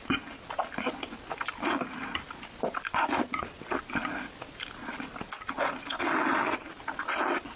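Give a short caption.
Close-up eating sounds of a person slurping and chewing cellophane (glass) noodles in soup: irregular wet smacks and clicks.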